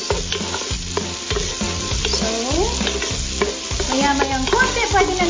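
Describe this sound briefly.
Diced onions sizzling in oil in a nonstick pot, stirred with a wooden spoon that clicks and scrapes against the pot.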